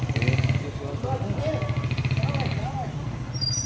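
A motor running steadily with a low, rapidly throbbing hum, like a motorcycle or small engine idling, with faint voices of people in the background.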